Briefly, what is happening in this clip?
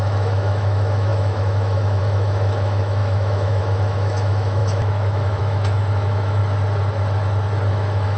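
A steady low machine hum with a rushing noise over it, like a motor or pump running, with a few faint clicks.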